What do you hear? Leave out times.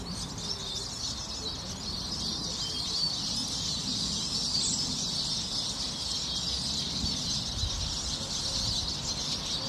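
Small songbirds chirping and twittering without a break, many short overlapping calls packed together.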